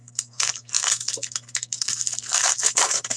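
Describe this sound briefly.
Cardboard trading-card box being torn open and its foil-wrapped card packs pulled out and ripped: repeated bursts of tearing and crinkling with a few sharp clicks. A faint steady hum runs underneath.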